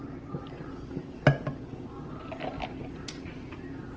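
Glassware and kitchenware being handled on a kitchen counter while a mason jar iced latte is finished: small clinks and taps, with one sharp knock about one and a half seconds in.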